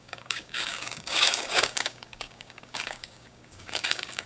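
Thin protective wrapping crinkling as it is pulled off a new laptop power adapter, in a few bursts of rustling with light clicks from handling; the longest and loudest burst comes about one and a half seconds in, another near the end.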